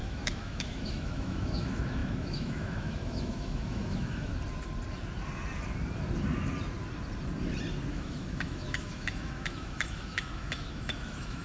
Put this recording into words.
quiet atmosphere inside the Golestan Palace - in contrast to the vibrant surroundings